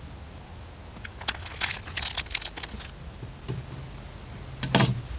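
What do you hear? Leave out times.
Small handling clicks and crackles from fitting a rechargeable cell into the plastic battery holder of a water flosser.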